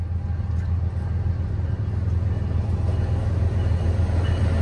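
Diesel freight locomotive approaching, its steady low engine rumble growing gradually louder.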